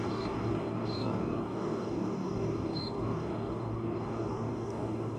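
Short high keypad beeps from a self-service fuel pump's card terminal as PIN digits are pressed: a few single beeps at uneven intervals, the last about two and a half seconds in. A steady low hum sits underneath.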